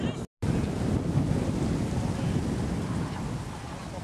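Wind buffeting the microphone: a loud, steady low rumble that cuts out completely for a moment about half a second in.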